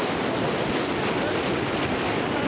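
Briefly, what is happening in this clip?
Wind blowing across the camera microphone: a steady, loud rushing noise.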